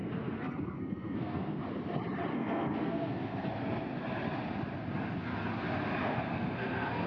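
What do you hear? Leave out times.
Boeing 787 Dreamliner's GEnx turbofan engines at climb power just after takeoff.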